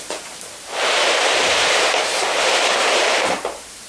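Large rolled-up wool carpet being pushed and unrolled along the floor: a long swishing rush of about two and a half seconds, with a sharp tick partway through.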